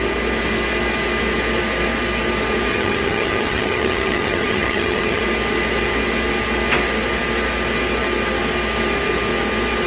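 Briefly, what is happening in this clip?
CNC router spindle running steadily during a job: a steady whine over a rushing noise.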